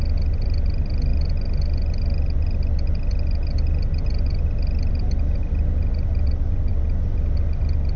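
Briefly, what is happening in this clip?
Steady low rumble of an idling coach engine, with a continuous high trilling chorus of night animals above it.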